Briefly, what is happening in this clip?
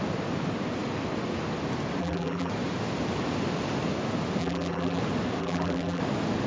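Surf breaking on the shore.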